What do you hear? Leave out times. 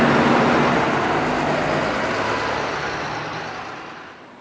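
Athens city trams on street track with road traffic.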